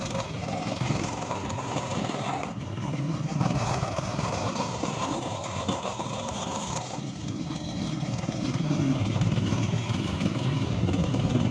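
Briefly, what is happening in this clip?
Petrol-engined vibratory plate compactor running steadily while it is pushed over loose sand to compact it. Its small single-cylinder engine drives the vibrating plate.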